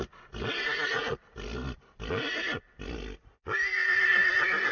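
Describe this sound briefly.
A horse neighing over and over.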